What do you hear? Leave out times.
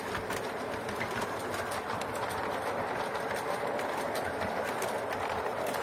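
Miniature railway train running on 5-inch gauge track: heard from aboard, the wheels rumble and click over the rails.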